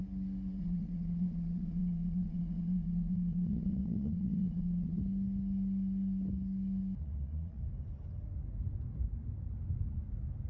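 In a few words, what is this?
car engine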